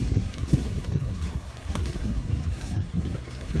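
Small motorised steampunk vehicle driving off across dirt, a low, uneven rumble.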